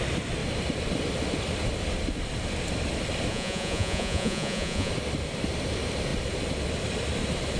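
Fast-flowing river water rushing over rocks and a small waterfall: a loud, steady rush with a deep rumble underneath.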